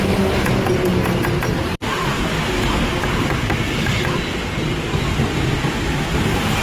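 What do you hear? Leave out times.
A meat cleaver chopping grilled pork and herbs on a chopping board.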